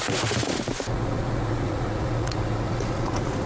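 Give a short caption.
Footsteps crunching through dry fallen leaves with plastic goose decoys rustling.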